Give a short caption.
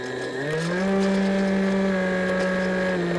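Electric motor and pusher propeller of an EasyStar foam RC plane droning steadily in flight, picked up by the onboard FPV camera's microphone.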